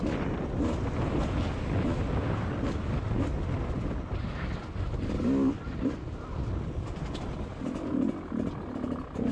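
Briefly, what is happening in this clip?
Off-road enduro motorcycle engine running as the bike is ridden along a trail, its revs rising and falling.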